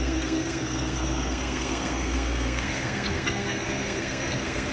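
Puppies play-wrestling with adult dogs, giving a few faint high squeaks about three seconds in, over a steady low hum that stops about three seconds in.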